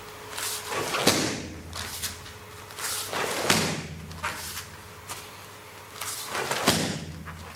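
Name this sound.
kick pad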